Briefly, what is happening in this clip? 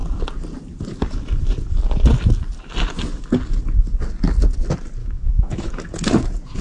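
A mule being saddled: tack creaking and rattling and hooves shifting on gravel, over a heavy low rumble that rises and falls.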